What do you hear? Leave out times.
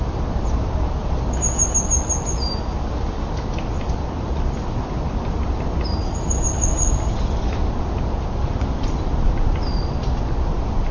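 Small birds chirping, short high calls scattered throughout.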